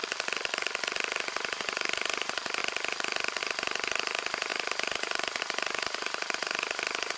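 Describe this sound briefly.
Freshly rebuilt Saito FA-65 single-cylinder four-stroke glow engine running with a 12x6 propeller.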